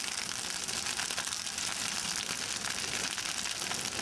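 Large wood bonfire burning, a dense, steady crackle of many small snaps and pops.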